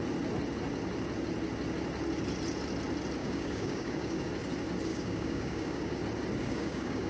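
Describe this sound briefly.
Ruston Bucyrus 22RB dragline's engine running steadily as the machine drags in its bucket, hoists it and lowers it again.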